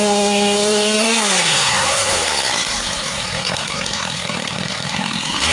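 Chainsaw running at full throttle, its pitch falling after about a second and a half as the engine slows, then running lower and rougher at a log before revving back up near the end.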